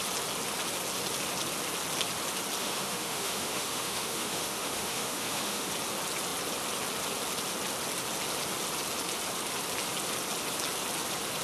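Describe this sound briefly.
Heavy rain falling steadily, a dense even hiss with scattered sharper drop hits.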